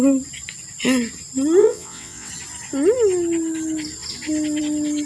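A woman's voice in long, drawn-out cooing calls without words: a held, slightly falling "uwa", a short call, a quick rising one, one that swoops up and down and is held, and a flat held tone near the end.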